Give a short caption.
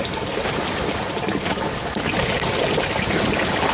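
Liquid pouring and trickling, with light scattered clicks and knocks.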